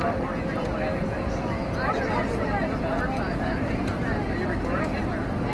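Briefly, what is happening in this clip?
Airbus A321 cabin noise on final approach: the steady rush of engines and airflow with a faint constant hum.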